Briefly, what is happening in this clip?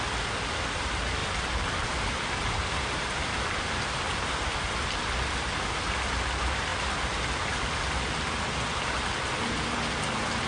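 Steady rain falling, an even hiss of many drops that keeps on without a break.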